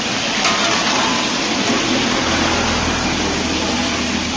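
Tapioca slices deep-frying in a large iron kadai of oil, a steady sizzling hiss. A sharp metallic clink comes about two-thirds of a second in, followed by a few light ticks, as the mesh skimmer knocks against the pan.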